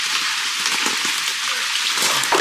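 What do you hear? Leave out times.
Thin sheet metal of a dented roll-up stovepipe crinkling and scraping as a pipe ring is worked onto it by hand. A quieter stretch with a few clicks.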